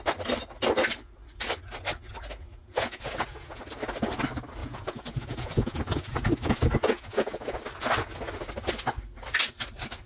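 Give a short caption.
Work on a vinyl plank floor: irregular knocks and taps of planks and tools being handled and set down.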